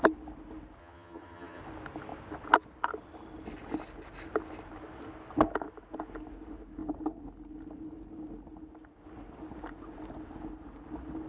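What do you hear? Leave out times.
Mountain bike riding fast over a dirt singletrack trail: a steady rolling hum.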